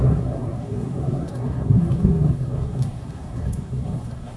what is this
Sound effects > Natural elements and explosions
Tempesta, Tormenta, Storm
Gravació de tempesta a Coín, Màlaga. Gravación de tormenta en Coín, Málaga. Storm recording on Coín, Malaga.
field-recording, nature, rain, rainstorm, strom, thunder, weather